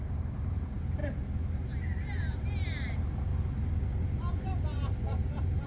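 Forklift engine idling with a steady low rumble.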